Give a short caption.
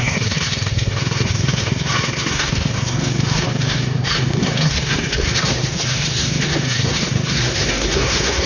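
Small motorcycle engine running steadily while riding a rough dirt track.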